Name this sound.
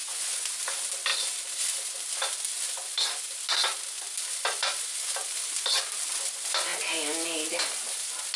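stir-fry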